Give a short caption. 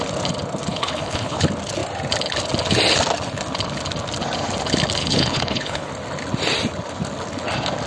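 Steady noise of a vehicle on the move, with many small rattles and knocks.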